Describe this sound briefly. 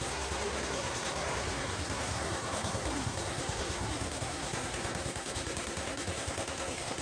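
An engine running steadily with a rapid, even pulsing.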